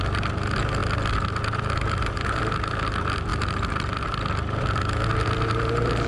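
Motorcycle engine running steadily while riding over a rough dirt forest track. The sound cuts out for a moment about six seconds in.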